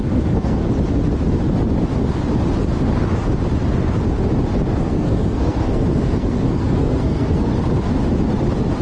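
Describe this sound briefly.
Steady wind and road noise of a car driving at road speed: a dense low rumble with wind buffeting the microphone.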